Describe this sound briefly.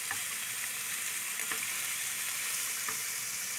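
Pork chunks and garlic sizzling steadily as they fry in their own rendered fat in a pan while being stirred and turned, with scattered short clicks and pops.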